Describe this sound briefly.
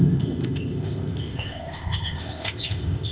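Small birds chirping in short, falling chirps over a steady low hum.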